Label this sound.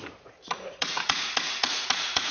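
ratchet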